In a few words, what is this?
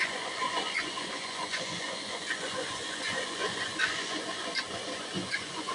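vehicle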